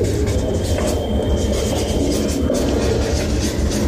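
Marker pen writing on a whiteboard, the tip faintly scratching and squeaking across the board stroke by stroke.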